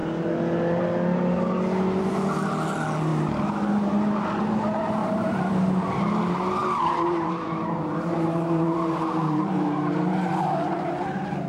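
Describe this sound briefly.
Several historic stock cars racing together, their engines running hard and rising and falling in pitch as they lap the oval, with tyres skidding on the track surface.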